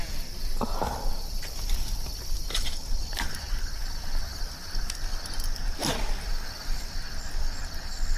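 Steady high-pitched insect chorus of crickets, with three sharp clicks about a half, three and five and a half seconds in, over a low rumble.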